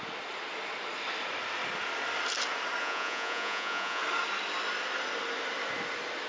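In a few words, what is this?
freight train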